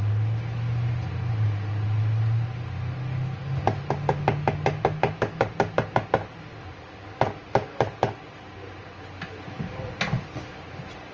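A metal utensil tapping and knocking against a plastic food container while chicken salad with mayonnaise is stirred: a quick run of about five taps a second around the middle, a few more shortly after, then scattered taps. A low steady hum comes first.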